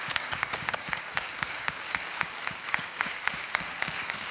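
Audience applauding, with individual hand claps close by standing out sharply from the general clapping.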